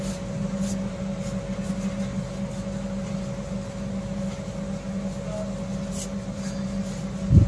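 Steady low mechanical hum, with faint rustle and clicks from fabric strips being knotted by hand, and two low handling bumps near the end.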